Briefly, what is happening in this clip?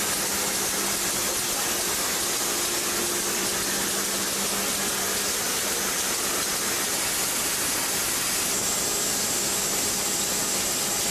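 Diaper and sanitary napkin production line machinery running steadily.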